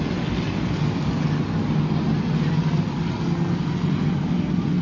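A pack of short-track race cars running steadily at low speed, their engines blending into one constant low drone as the field circulates before a restart.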